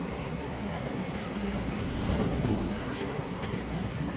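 Passenger coach wheels rumbling and clattering steadily over the rails, heard from an open coach doorway as the express rolls into a station.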